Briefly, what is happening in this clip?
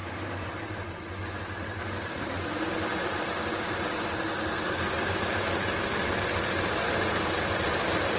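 Hightex 7138 industrial walking foot sewing machine running on its servo motor, driving the bobbin winder as a bobbin fills with thread. A steady mechanical hum that grows gradually louder.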